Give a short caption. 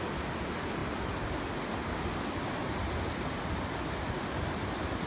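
Fast mountain river rushing over boulders.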